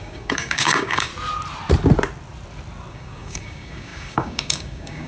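Handling noise of fishing reels being set down and picked up: scattered clicks and rustles, with one sharp knock about two seconds in.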